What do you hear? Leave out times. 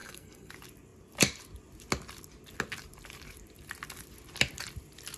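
Metal spoon mashing cream cheese into a mayo-coated shrimp mixture.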